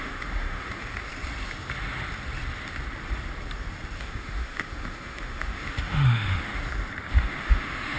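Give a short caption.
Skis sliding over packed snow with a steady hiss, while wind buffets the GoPro's microphone as a gusty low rumble.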